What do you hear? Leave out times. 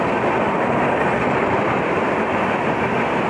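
Indian Railways superfast express train with LHB coaches.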